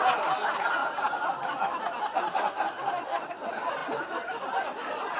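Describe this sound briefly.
Audience laughing at a punchline.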